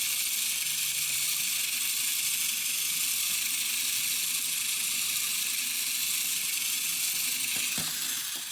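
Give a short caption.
A toy walking robot's small electric motor and plastic gear train running with a steady whirring buzz as they drive its legs.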